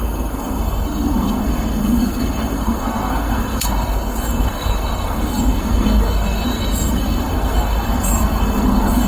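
Class 66 diesel locomotive's two-stroke V12 engine approaching out of sight, a low steady drone growing slightly louder, with wind rumbling on the microphone. A single sharp click about three and a half seconds in.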